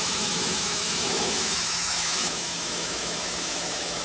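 Kärcher electric pressure washer blasting a jet of water onto a concrete path: a steady spray hiss over the low hum of the pump motor, the hiss easing slightly about halfway through.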